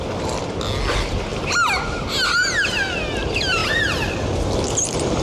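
Dolphins whistling underwater: several rising and falling whistles from about one and a half seconds in, with a few clicks over a steady underwater hiss.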